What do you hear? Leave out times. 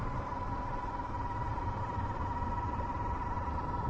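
Electric dirt bike's motor whining as it rides a dirt trail, the pitch rising and falling with speed, over a steady rush of wind and tyre noise.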